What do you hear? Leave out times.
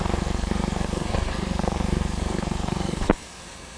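Steady low hum with scattered clicks and pops from an old film soundtrack.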